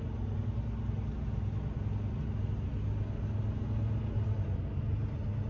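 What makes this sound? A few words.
truck engine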